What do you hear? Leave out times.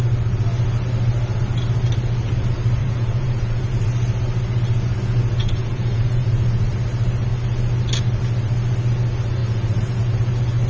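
Steady low hum, with a few faint clicks scattered through it.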